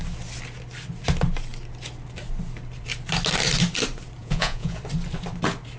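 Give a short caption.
Trading cards in rigid plastic holders and paper envelopes handled on a desk: scattered light taps and clicks as holders are set down and picked up.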